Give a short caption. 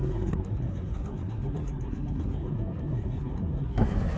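Road and wind noise of a vehicle driving, a steady low rumble.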